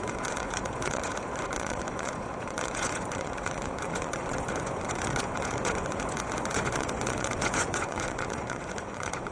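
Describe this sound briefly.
Steady wind and tyre-on-road noise from an electric bike riding fast over a rough paved road, with frequent small knocks and rattles from road vibration and a faint whine that drifts slowly in pitch.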